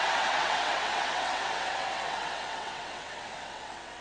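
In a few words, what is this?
crowd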